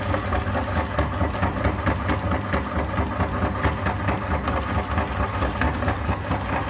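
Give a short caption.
Electric meat grinder running under load as it grinds ice cream through its auger and cutting plate. The motor makes a steady hum that pulses evenly.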